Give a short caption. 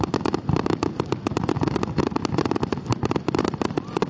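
Fireworks finale barrage.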